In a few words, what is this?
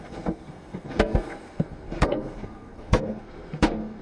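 swarm box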